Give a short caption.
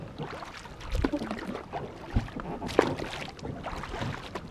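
Inflatable boat being rowed across marsh water: irregular oar splashes and knocks.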